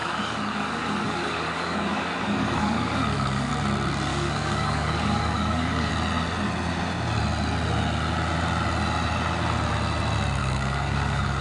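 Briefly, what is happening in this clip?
Kubota M6040SU tractor's diesel engine working under load as it pulls an implement through deep paddy mud.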